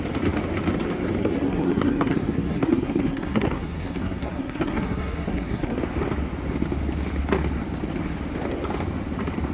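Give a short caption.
7.5-inch-gauge miniature train riding along its track: a steady rumble and clatter of the cars on the rails.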